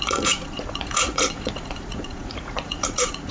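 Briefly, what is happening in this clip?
A person gulping juice from a glass, close to the microphone: about half a dozen faint swallows, spaced irregularly.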